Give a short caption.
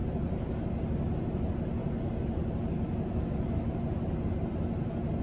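Steady low rumble of road traffic and running engines, heard from behind a window, with a faint steady hum underneath.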